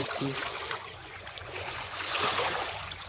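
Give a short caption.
A crowd of pangasius catfish splashing and churning at the water surface as they take floating pellet feed. The splashing comes in several louder surges.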